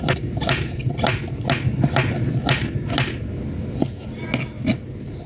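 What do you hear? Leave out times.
A kitchen knife slicing baby corn on a plastic cutting board, with a sharp knock each time the blade hits the board.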